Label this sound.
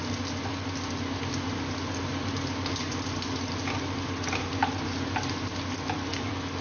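frying pan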